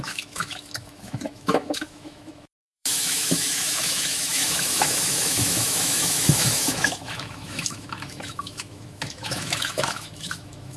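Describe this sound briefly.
Kitchen tap water running into a plastic bowl of raw chicken pieces in a stainless steel sink, with clatter and knocks of the chicken and bowl being handled.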